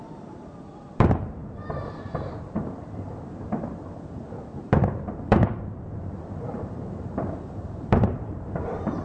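Aerial fireworks shells bursting: four loud booms, one about a second in, two close together around five seconds, and one near eight seconds, each echoing away, with smaller pops and a rumble between them.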